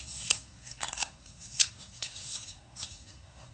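Folded paper notes and a card being handled: faint, scattered crinkles and rustles of paper, a few short crackles a second.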